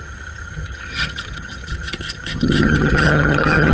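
Underwater sound as a diver snares a spiny lobster with a pole: a run of sharp clicks and knocks starts about a second in, then a louder rushing, bubbling noise builds toward the end.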